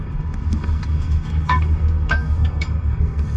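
Metal mounting hardware clinking and tapping as it is handled and fitted under the vehicle's front end: a few sharp clicks, two of them ringing briefly about halfway through, over a steady low hum.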